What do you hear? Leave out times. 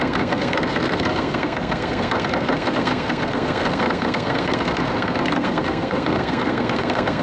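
KiHa 31 diesel railcar running along the line, heard from inside the car: a steady rumble of the engine and the wheels on the rails, with a scatter of light clicks and rattles.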